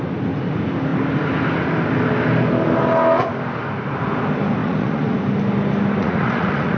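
Steady rushing outdoor background noise, with a brief rising tone that peaks about three seconds in.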